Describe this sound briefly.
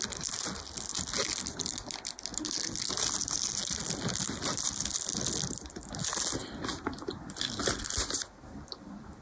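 Cellophane shrink-wrap being torn and peeled off a DVD case: crackling, crinkling plastic with small tearing sounds.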